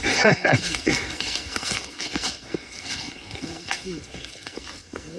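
Footsteps and rustling of people walking through undergrowth on a bush path, with one short, sharp sound just under half a second in and faint distant voices later.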